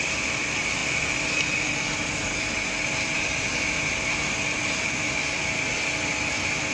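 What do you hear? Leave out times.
Napkin folding machine running steadily: a continuous mechanical hum with a high, even whine.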